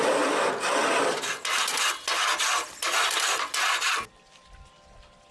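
A wooden grill scraper rasping back and forth over hot gas-grill grates in quick repeated strokes. The new paddle is still burning into grooves that match the grate bars. The scraping stops abruptly about four seconds in, leaving a quiet stretch with a faint low thump or two.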